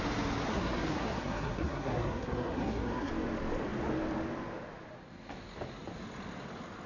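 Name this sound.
road traffic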